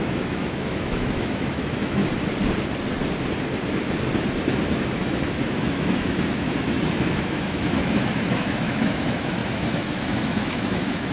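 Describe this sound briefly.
Swollen river in flood pouring through a weir and churning downstream: a steady, deep rushing of water with no let-up.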